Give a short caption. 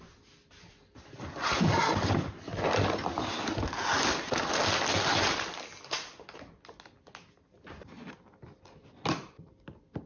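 Unboxing noises: a cardboard box being opened and handled, and plastic bags of LEGO pieces crinkling and rustling.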